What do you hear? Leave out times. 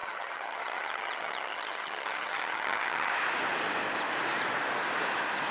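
Airbus A380 on final approach with its Rolls-Royce Trent 900 engines at a distance: a steady jet rush that grows gradually louder as it nears.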